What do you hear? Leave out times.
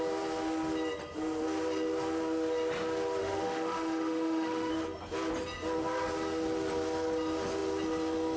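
Steam locomotive whistle blowing long, steady chords.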